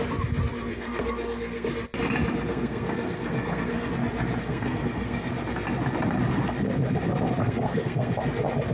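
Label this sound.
boiling pot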